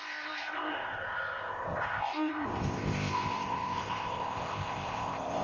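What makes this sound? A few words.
train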